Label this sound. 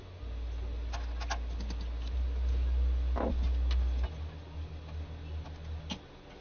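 battery holder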